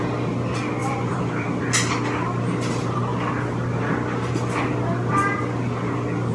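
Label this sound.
hum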